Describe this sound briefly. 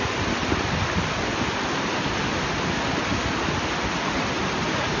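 Fast, turbulent mountain river rushing over rocks: a steady, unbroken wash of whitewater.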